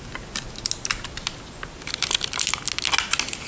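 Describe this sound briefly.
Thin clear plastic bag crinkling as hands pull it open and work the toy figure out of it.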